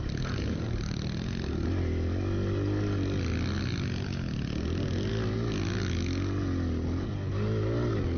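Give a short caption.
Kawasaki KLX pit bike's small single-cylinder four-stroke engine, heard from on board, revving up and easing off over and over as it is ridden hard around a tight dirt track.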